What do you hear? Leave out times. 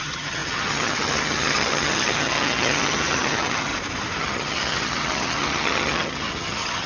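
Street traffic: cars and vans driving past close by, engine and tyre noise on the road.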